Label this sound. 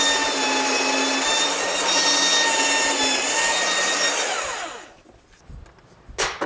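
mag drill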